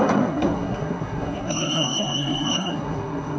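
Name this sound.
track loader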